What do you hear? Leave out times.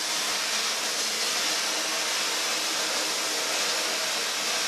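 Steady hissing machine noise, even throughout.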